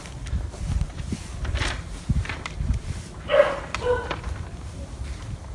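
Footsteps and low handheld-phone rumble as someone walks and turns on a patio, with two short pitched animal calls about three and a half and four seconds in.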